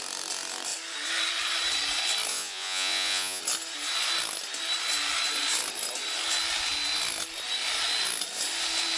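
GEKO 1050 W electric demolition hammer with a chisel bit breaking up a white hollow building block, run in repeated bursts of about one to two seconds with short pauses between them and a steady high whine over the hammering.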